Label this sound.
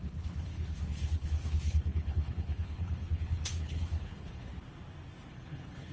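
rumble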